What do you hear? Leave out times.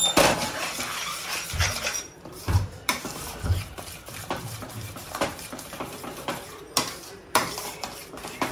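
Metal spoon stirring thick white sauce in a stainless steel pot, clinking and scraping against the pot's sides and bottom in a quick, irregular run of knocks.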